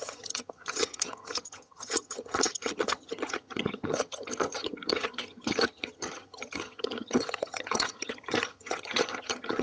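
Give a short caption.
Close-miked chewing of abalone, mostly raw sliced abalone: a continuous, uneven run of sharp crunches and wet mouth clicks.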